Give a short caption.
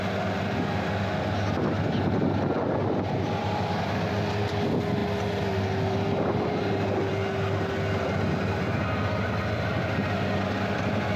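Diesel engines of Komatsu crawler excavators running steadily while they dig, with a higher whine that comes and goes and wavers in pitch.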